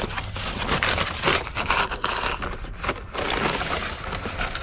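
Rustling and crinkling with many short crackling clicks, the sound of material being handled or crushed.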